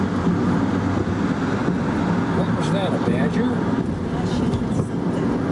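Steady road and wind noise of a car driving at highway speed, heard from inside the cabin, with a faint singing voice from the car stereo underneath.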